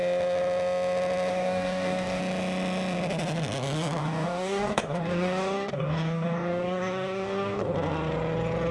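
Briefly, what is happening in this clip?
Suzuki SX4 WRC rally car's turbocharged four-cylinder engine accelerating hard through the gears, its pitch climbing and falling back at each upshift, with a couple of sharp cracks.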